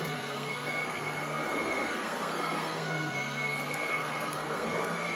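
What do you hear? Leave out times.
Royal commercial upright vacuum cleaner running on carpet.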